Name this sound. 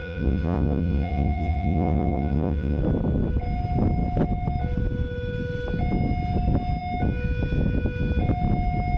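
crossing alarm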